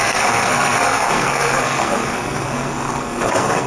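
Cold water pouring from a plastic bowl into a stainless steel hotel pan, a steady splashing that tapers off in the last second, with a short knock near the end.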